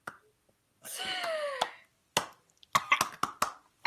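Women laughing: one long vocal cry that falls in pitch about a second in, then a run of short, sharp clicks over the last two seconds.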